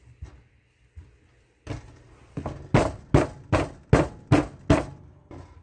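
Loaf mold full of thick cold-process soap batter knocked down on a table six times, about two and a half knocks a second, to settle and level the batter. A few faint clicks come before the knocking starts.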